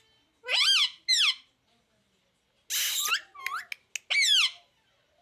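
Indian ringneck parakeet giving a series of short, high-pitched calls that rise and fall, with a harsh squawk about two and a half seconds in.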